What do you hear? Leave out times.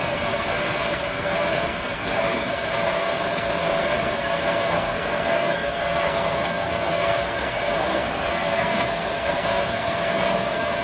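Chainsaw on a long-bar chainsaw mill running steadily under load, ripping lengthwise through a large log.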